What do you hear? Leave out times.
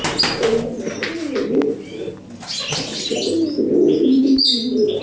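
Male pica antigua sporting pigeons cooing without pause, low rolling coos that rise and fall and overlap. Scattered sharp clicks and higher chirps sound over the cooing.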